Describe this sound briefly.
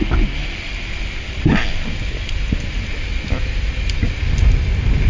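Underwater sound heard through a camera's waterproof housing during a freedive: a muffled low rumble of water with scattered knocks and clicks from the diver's gear and movements, and a faint steady hum that comes and goes.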